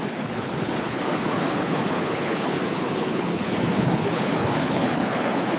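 Rough sea surf breaking and washing along the shore, a steady rushing roar with wind buffeting the microphone, growing slightly louder toward the end.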